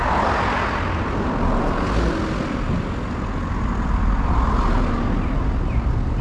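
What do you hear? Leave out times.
Road traffic: several cars passing one after another, each a rising and fading rush of engine and tyre noise over a steady low rumble.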